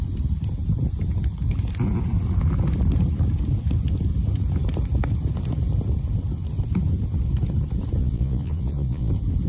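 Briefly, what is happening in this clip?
Campfire of sticks and pine needles crackling, with scattered sharp pops over a low steady rumble.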